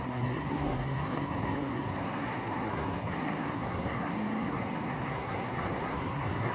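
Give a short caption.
Diesel engine of a lifted mega mud truck on tall tractor-style tires, revving hard as it pushes through deep mud, its pitch rising and falling again and again.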